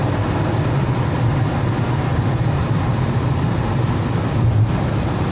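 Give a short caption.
Road noise inside a moving car's cabin: a steady low hum of engine and tyres as the car drives through a road tunnel and out onto an open expressway.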